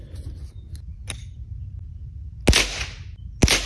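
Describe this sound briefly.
Winchester Model 74 semi-automatic .22 LR rifle firing seven shots.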